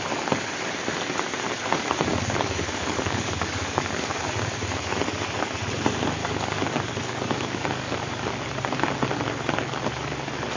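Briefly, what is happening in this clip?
Steady rain falling, with many separate drops ticking through an even hiss.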